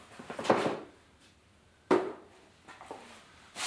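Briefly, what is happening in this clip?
Scattered knocks, clatters and rustles of tools being picked up and handled.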